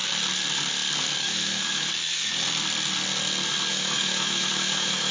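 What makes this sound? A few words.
jigsaw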